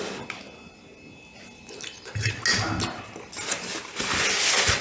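A metal fork clinks sharply against a ceramic plate about two and a half seconds in. A paper napkin then rustles briefly.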